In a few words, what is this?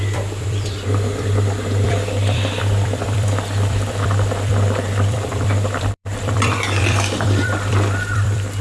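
boiling curry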